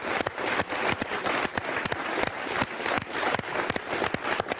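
Audience applauding: many people clapping at once in a dense, steady patter.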